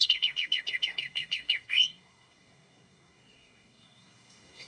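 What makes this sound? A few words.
bulbul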